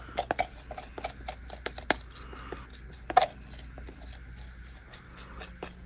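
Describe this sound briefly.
A stir stick scraping and clicking against a plastic mixing cup and a silicone mold as resin is worked out of the cup.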